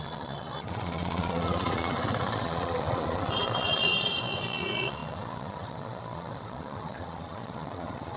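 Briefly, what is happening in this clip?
Busy street traffic of motorcycles and autorickshaws running past, with short vehicle horns honking several times.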